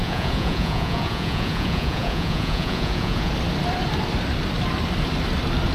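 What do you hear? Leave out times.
Steady low rumble of outdoor city background noise, with faint snatches of distant voices.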